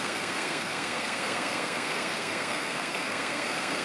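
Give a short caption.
Hara Fudō Falls, a tall mountain waterfall, pouring down a rock face: a steady, unbroken rush of falling water.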